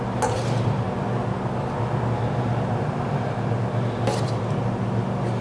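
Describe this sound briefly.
A few light clinks of a metal spoon against a stainless steel mixing bowl as the quiche filling is scraped out into the tart shell, over a steady low hum.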